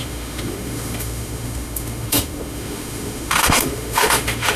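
Small metal hand tools clinking and clicking as Allen keys are picked through on a workbench. There is one click about two seconds in, then a cluster of clinks and knocks in the last second and a half.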